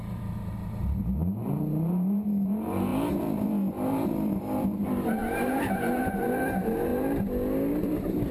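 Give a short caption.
Turbocharged Fiat Coupé 20V Turbo's five-cylinder engine, heard from inside the cabin: it idles.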